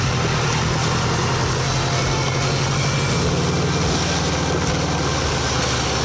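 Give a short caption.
Subaru Impreza's flat-four engine running steadily close ahead while it tows a sled, over the steady hiss of the sled sliding on wet asphalt.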